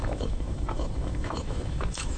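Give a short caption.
Close-miked chewing of a mouthful of shawarma.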